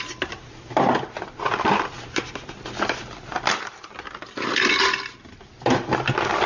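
Aluminium Nespresso coffee capsules dropped into a glass jar, a string of separate clinks and clatters against the glass and against each other as the jar fills.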